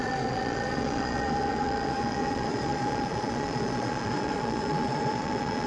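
Monarch 10EE lathe running free at high spindle speed, about 3,400 RPM: a steady machine whine whose pitch creeps slowly upward as the speed settles. It runs smoothly while the drive belts are still warming up.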